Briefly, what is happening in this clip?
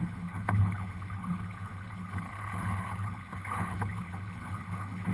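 Steady rush of wind and water on a Lightning-class sailboat under way: wind on the microphone and water running along the hull, with a few brief louder swells of noise.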